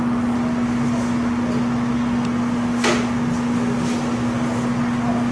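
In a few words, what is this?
room tone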